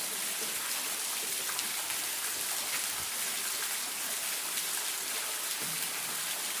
Mériel, France - Around the Source in a undergroud Quarry
Il y a une source dans les carrières abandonnées d'Hennocque, nous essayons de trouver notre chemin à travers les couloirs inondés.
Some of the tunnels of the abandonned Quarry Hennocque are flooded.
We are trying to find our way around the water source.
/zoom h4n intern xy mic